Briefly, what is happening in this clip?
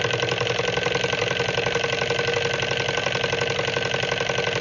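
Antique Bing hot air engine running, with its belt-driven toy beet cutter. A few faint clicks come first.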